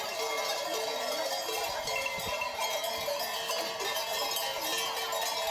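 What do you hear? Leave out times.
Many cowbells clanging together in a dense, unbroken jangle, swinging on the necks of a herd of brown cattle as they walk past.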